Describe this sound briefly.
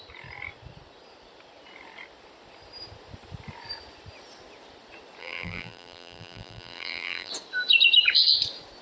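A background track of animal calls.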